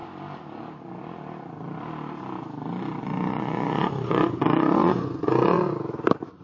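Pit bike engine revving up and down, getting louder as a bike passes close about three and a half to five and a half seconds in, then dropping away about six and a half seconds in. A few sharp cracks follow near the end.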